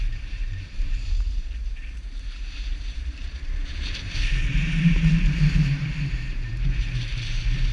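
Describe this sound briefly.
Skis sliding and scraping over packed snow, swelling with the turns, over a steady rumble of wind on a pole-mounted action camera's microphone.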